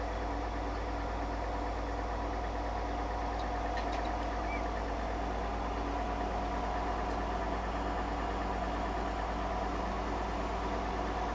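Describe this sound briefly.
Truck-mounted core drilling rig's engine running steadily.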